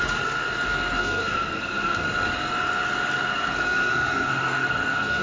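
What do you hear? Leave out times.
Tineco A10 Hero cordless stick vacuum cleaner running steadily while vacuuming dry dirt off a tile floor: an even, high motor whine over a rush of suction air.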